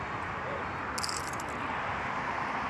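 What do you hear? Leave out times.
Steady rushing roar of distant road traffic.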